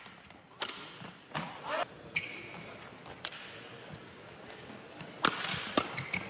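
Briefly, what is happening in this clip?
Badminton rally: rackets striking the shuttlecock in an irregular run of sharp hits, with brief shoe squeaks on the court floor between them.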